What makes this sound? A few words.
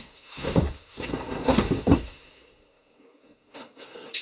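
saw chain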